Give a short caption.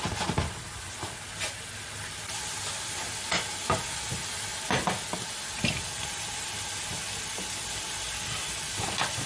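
Steady sizzling hiss of food cooking on the hob, with scattered clinks and knocks of spoons against pans and a bowl.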